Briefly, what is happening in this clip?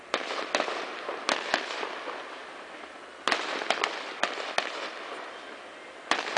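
Fireworks display heard from a distance.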